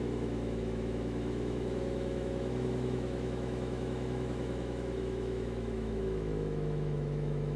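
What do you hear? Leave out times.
Exhaust of a G30 BMW 540i's turbocharged 3.0-litre inline-six, running at its fast idle just after a cold start.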